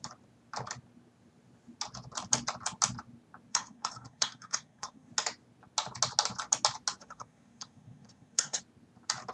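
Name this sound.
keyboard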